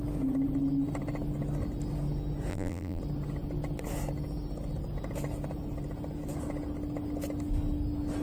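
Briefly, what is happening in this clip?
A steady machine hum over a low rumble.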